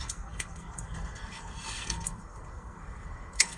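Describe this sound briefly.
Wire cutters and hand handling at a condensing-unit fan motor's leads.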